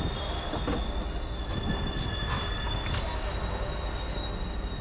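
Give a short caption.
Low, steady rumble of a moving vehicle.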